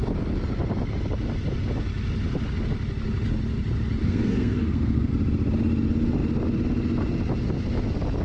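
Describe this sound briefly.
Adventure motorcycle riding slowly, its engine running steadily under a dense low rumble.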